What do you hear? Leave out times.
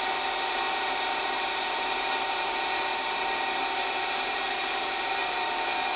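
Daewoo Puma 6G CNC lathe running with its spindle turning at 1600 rpm: a steady, even mechanical whine with a few held tones over a hiss, sounding healthy.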